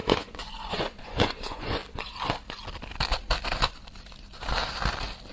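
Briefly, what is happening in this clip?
Close-up crunching as chunks of frozen purple crushed ice are bitten and chewed: dense, irregular crunches one after another.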